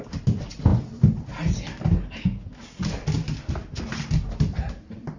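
Excited dog jumping up on a person in greeting: a quick, irregular run of short knocks and scrabbles from its paws and claws, mixed with whining.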